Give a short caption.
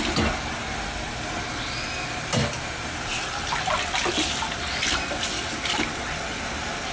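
Bathroom faucet running steadily into a sink, with scattered splashes and clicks as hands move under the stream.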